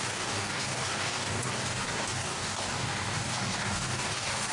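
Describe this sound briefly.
Steady rain falling, a dense even hiss with scattered drop ticks.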